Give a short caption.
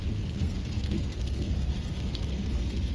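Rain hitting a moving car's windshield and roof, with scattered small ticks of drops over an even hiss, above a steady low rumble.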